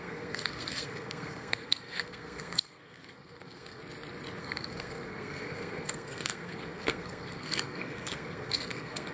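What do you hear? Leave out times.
Close-up eating sounds: chewing and crunching on a piece of extra crispy fried chicken, with mouth smacks and finger-sucking, as many short crackly clicks over a steady background hiss.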